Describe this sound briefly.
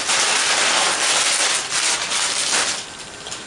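A plastic squeeze bottle sputtering and squirting sauce over a bowl of nachos, a crackly run of short spurts.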